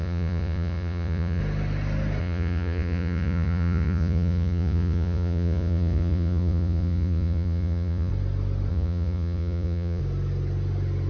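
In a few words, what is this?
car engine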